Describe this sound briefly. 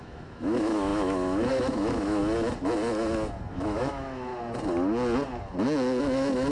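Motocross dirt bike engine heard from the rider's helmet, revving hard and dropping back over and over as the rider accelerates, shifts and backs off. Its note sweeps up and down.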